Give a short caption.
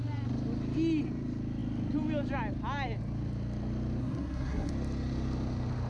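ATV (four-wheeler) engine running under load while riding snowy trails, its pitch rising and falling as the throttle changes.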